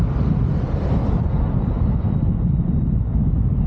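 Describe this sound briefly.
Steady low rumble of wind and road noise from a car driving along a city street, with wind buffeting the microphone.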